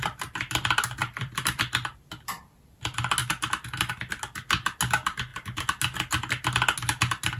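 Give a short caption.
Fast typing on a Keychron mechanical keyboard.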